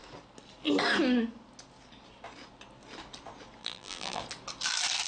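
A girl's short vocal exclamation about a second in, then a forceful hissing breath out through the mouth near the end: a reaction to a burning-hot, chilli-spiced mouthful.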